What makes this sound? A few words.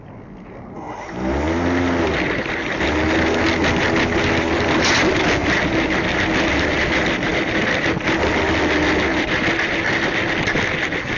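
RC plane motor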